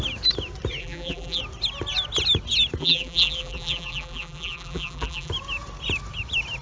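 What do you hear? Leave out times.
A group of newly hatched ducklings peeping continuously.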